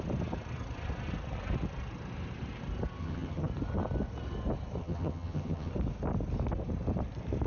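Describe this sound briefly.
Wind buffeting the microphone, with irregular footsteps crunching on gravel.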